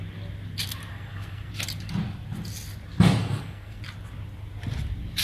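A steady low hum with a few short, sharp clicks or knocks at irregular intervals, the loudest about three seconds in.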